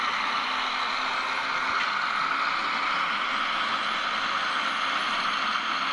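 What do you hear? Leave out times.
Radio-controlled Liebherr 946 hydraulic excavator model at work, its hydraulics and drive giving a steady mechanical whine and hum as it loads soil into a dumper trailer.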